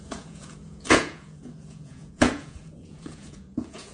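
Cardboard shipping box being pulled open by hand: three sharp cracks of packing tape and cardboard flaps coming apart, a second or so apart, with softer scraping and rustling between.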